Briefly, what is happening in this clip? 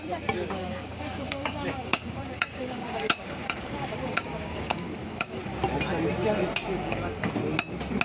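Cleaver chopping beef on a wooden log chopping block: repeated sharp chops at an irregular pace.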